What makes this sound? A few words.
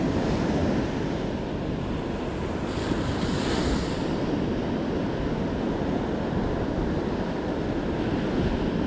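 ocean surf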